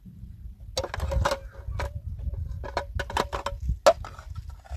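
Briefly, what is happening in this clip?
Dishes being washed by hand in water: splashing and dripping, with scattered clatters of plastic plates, bowls and a colander knocking together.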